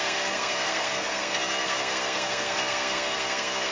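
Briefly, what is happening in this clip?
Steady loud hiss of steam escaping from the Ok22 steam locomotive, with several fixed whistling tones in it.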